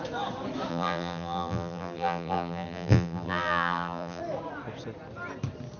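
Open-air football match sound: players' voices calling across the pitch, with one sharp thud of a ball being kicked about three seconds in, followed by a shout.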